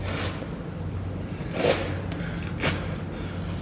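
A man breathing hard, winded at the end of a long workout: a few short, loud exhales, the strongest about two and three seconds in, over a steady low hum.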